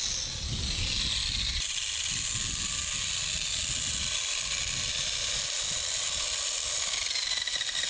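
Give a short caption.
Corded electric chainsaw running continuously while cutting through the upper branches of a tree. Its steady high whine shifts pitch several times as the chain loads up in the wood and frees again.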